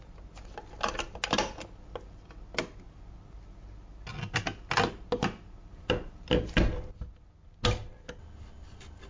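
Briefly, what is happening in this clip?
Sheet-metal and brass parts of a Bing live-steam toy locomotive being handled and fitted together by hand.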